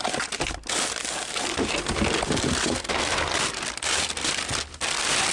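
Plastic packaging bags crinkling and rustling continuously as wrapped parts are handled and unwrapped.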